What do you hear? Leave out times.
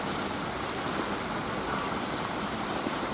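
Steady outdoor background hiss.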